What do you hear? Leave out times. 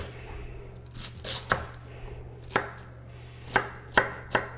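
A 240mm kiritsuke-style gyuto knife chopping celery on a cutting board: a run of crisp chops at an uneven pace.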